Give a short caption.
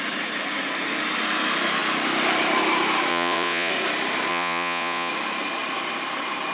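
Distant engine noise.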